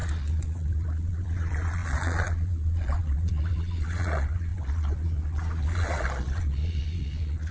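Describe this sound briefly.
Wind buffeting the phone's microphone as a steady low rumble.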